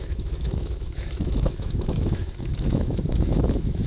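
Wind buffeting a camera microphone mounted on a bicycle, over the uneven rumble and rattle of the bike climbing a steep cobbled lane. There is one sharper knock partway through.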